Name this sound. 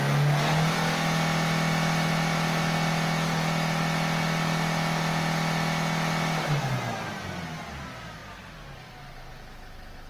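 car engine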